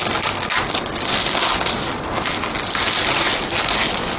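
Clear plastic wrapping crinkling and rustling as it is pulled off a small plastic device and handled, with a sharp click about two-thirds of a second in.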